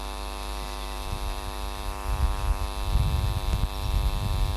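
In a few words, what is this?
electrical hum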